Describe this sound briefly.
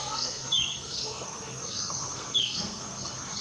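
Outdoor bird chorus.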